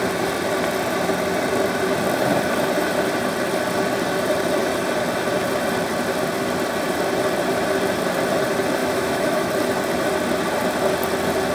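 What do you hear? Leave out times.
Steady noise of a litre of water in a lidded aluminium pot heating on a soda-can alcohol groove stove, with bubbles forming loudly on the bottom of the pan: the water is nearing a rolling boil.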